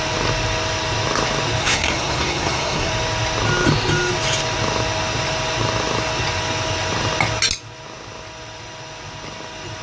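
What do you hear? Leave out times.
A steady mechanical whir with a few sharp clicks.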